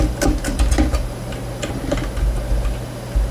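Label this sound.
keyboard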